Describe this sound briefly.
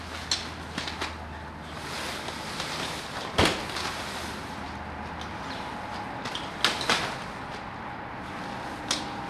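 Grey pop-up hub tent being pulled open by hand: its fabric rustles and several sharp snaps ring out as the hubs and poles click into place.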